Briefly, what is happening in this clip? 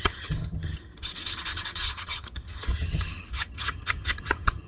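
Foam ink dabber dabbing and rubbing ink onto the edges of paper, a run of quick light taps with stretches of scratchy rubbing, and a few louder low knocks.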